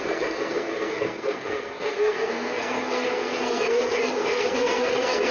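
Vitamix blender motor running on a thick load of herbs and olive oil for a chutney, which the blades are slow to catch. The motor note grows steadier and a little louder about halfway through.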